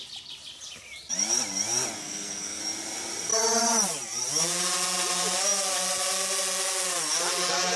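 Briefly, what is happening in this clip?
Quadcopter drone's propellers buzzing steadily, the pitch swooping up and down as it lifts off and manoeuvres, with a high whine above the buzz.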